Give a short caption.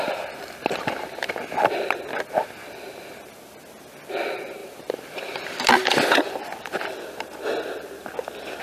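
Footsteps crunching through dry leaf litter at a walking pace, with a few sharper cracks.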